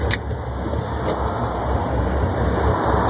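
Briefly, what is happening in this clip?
1972 Oldsmobile 442's V8 idling with a steady low rumble, heard from inside the car, while something loose clicks and jingles now and then.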